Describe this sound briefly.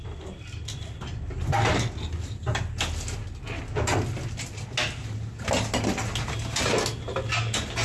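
Irregular clicks, taps and knocks of hand tools, wires and plastic parts being handled while wiring an electrical distribution panel.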